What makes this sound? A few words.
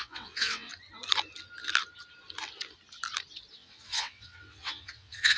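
footsteps on leaves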